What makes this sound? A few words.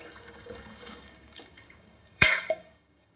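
pouring water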